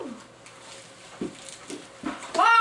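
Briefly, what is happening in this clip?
A child's voice imitating a turkey: a string of short squeaky, gliding calls.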